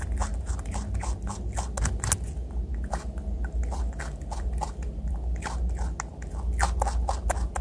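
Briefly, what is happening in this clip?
Prairie dog gnawing and chewing a chunk of raw Korean radish (mu).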